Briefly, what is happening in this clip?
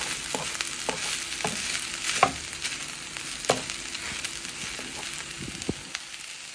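Fried rice sizzling in a hot pan, a steady hiss, while a cooking utensil stirs it, scraping and tapping against the pan now and then.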